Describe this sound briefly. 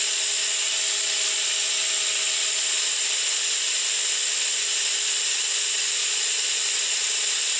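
9x20 benchtop metal lathe running steadily with a faint whine, its spindle turning a machined part while a strip of abrasive cloth is held against it for a steady hiss.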